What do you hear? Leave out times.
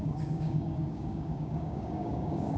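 Helsinki Metro train heard from inside the carriage while running at speed.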